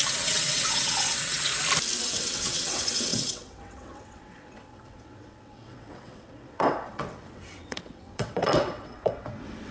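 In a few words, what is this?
kitchen sink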